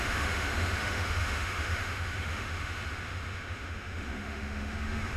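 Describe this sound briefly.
Engines of several off-road vehicles running and revving, their pitch rising and falling as they work.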